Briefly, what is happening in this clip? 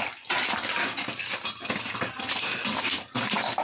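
A hand squishing and kneading chicken pieces through a thick yogurt-and-spice marinade in a steel bowl: irregular wet squelching with a few brief pauses.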